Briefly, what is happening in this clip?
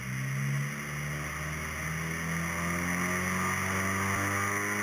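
Car engine under load on a chassis dynamometer during a power run.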